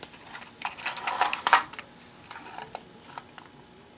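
Light clicks and clinks of handling a small glass vial of steel E-clips and a plastic compartment box: a sharp click at the start, then a cluster of small metallic clinks about a second in, and a few faint ticks after.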